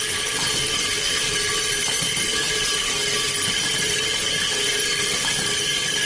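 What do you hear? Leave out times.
A small cymbal and a cluster of small brass objects held against a spinning percussion table, giving a steady metallic sound: several sustained ringing tones over a dense scraping hiss, with a few faint ticks.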